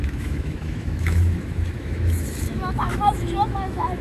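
Low, fluctuating rumble of wind buffeting the microphone outdoors, with a small child's brief high-pitched vocal sounds about three seconds in.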